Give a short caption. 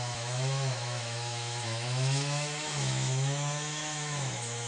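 A small engine running steadily.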